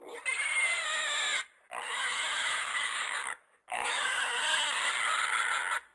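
Horse neighing: three long, wavering whinnies in a row with short breaks between them.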